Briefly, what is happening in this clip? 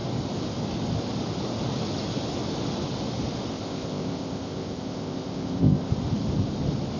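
Wind blowing across an outdoor camera microphone, a steady rumbling hiss with several short, stronger gusts.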